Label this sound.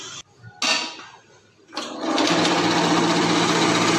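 bandsaw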